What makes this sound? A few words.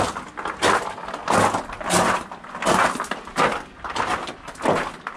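footsteps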